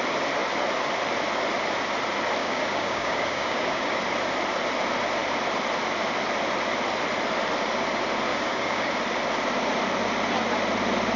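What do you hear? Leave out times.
Shallow rocky creek running over stones and through small riffles: a steady rush of water.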